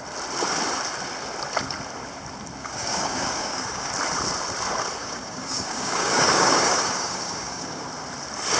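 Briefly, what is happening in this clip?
Small waves lapping at the lakeshore.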